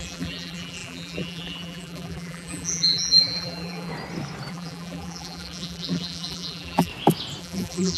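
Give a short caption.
Wild birds chirping in short, high phrases a few times over faint forest ambience.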